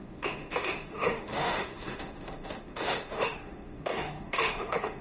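Irregular metallic clicks and clinks of a nut being turned on the axle of a gearless e-bike hub motor, drawing the motor's side cover shut against the pull of its magnets. The sharpest clink comes about three and a half seconds in, with another just after.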